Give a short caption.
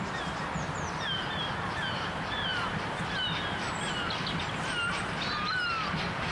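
Birds calling.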